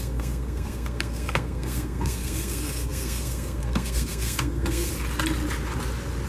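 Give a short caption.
Hands rubbing and smoothing glued paper down onto a journal page: soft papery scraping in stretches, with a couple of sharp ticks.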